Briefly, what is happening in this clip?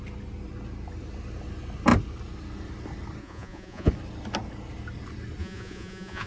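2021 Hyundai Elantra's doors opening and shutting over a steady low rumble.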